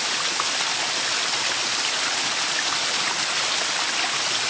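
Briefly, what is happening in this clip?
Flowing water rushing steadily, an even hiss that never breaks or changes.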